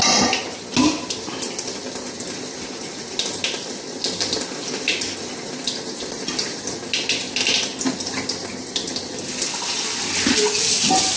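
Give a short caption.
Stainless-steel Instant Pot inner pot being washed in a kitchen sink: a sponge scrubbing and the pot clanking and knocking against the sink at irregular moments.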